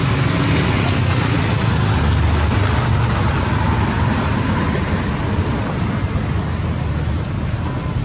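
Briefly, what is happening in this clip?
Steady, loud, low rumbling background noise.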